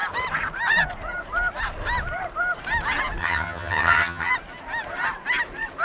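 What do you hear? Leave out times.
A large flock of snow geese calling overhead: a dense, unbroken chorus of many overlapping short, high honks.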